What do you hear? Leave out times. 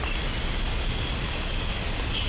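Night jungle insects singing: a steady high-pitched buzz with a fainter steady whine under it and stretches of pulsed trilling. Over it come scattered light clicks and clinks of cookware being handled at a small gas stove.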